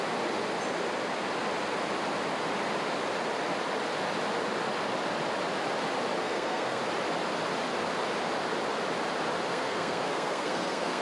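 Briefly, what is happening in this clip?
Rushing water, a steady and unbroken hiss with no pauses or changes.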